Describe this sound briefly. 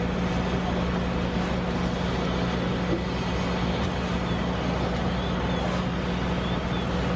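Steady drone of a fire engine's engine and pump running at the fire, with the hiss of a hose line spraying water.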